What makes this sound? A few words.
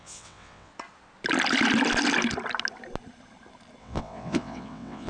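water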